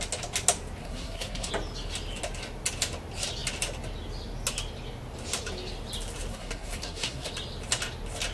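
Irregular light clicks and taps from hands working a wicker bill spoiler against the top of a car's rear hatch, over a steady low hum.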